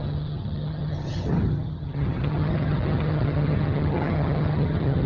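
Steady low rumble of outdoor street noise, with one sudden loud thump a little over a second in.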